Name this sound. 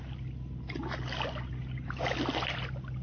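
water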